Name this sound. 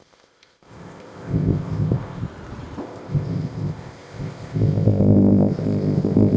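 wind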